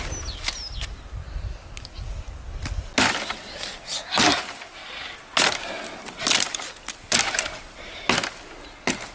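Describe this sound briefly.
A small axe chopping a tree branch.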